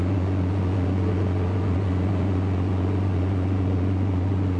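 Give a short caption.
Socata TB-9 Tampico's four-cylinder Lycoming engine and propeller droning steadily, heard from inside the cabin in flight.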